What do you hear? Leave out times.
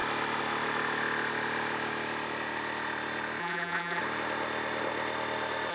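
Corded jigsaw starting up and cutting a soft Western red cedar board.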